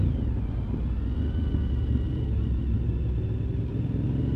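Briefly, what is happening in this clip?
Motorcycle engine running on the move, heard from the bike itself over a steady rumble of wind and road noise.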